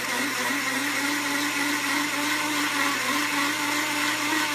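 Large hole saw in a drill press at its slowest speed, cutting through 1/4-inch steel plate: a steady cutting noise with a wavering mid-pitched whine. The press's drive belts are a little loose.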